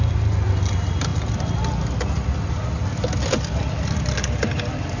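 Battery-powered electric sugarcane juice machine running, its rollers crushing a stalk of sugarcane: a steady low motor hum with scattered sharp cracks as the cane is crushed.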